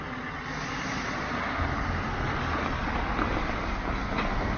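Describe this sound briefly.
An articulated MAN Lion's City bus drives past.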